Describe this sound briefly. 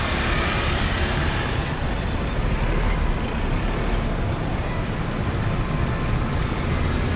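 Street traffic.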